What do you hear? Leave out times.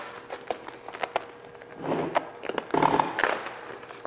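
Gold chrome wrap vinyl being lifted and stretched back over a plastic grille: a run of sharp crackles and snaps.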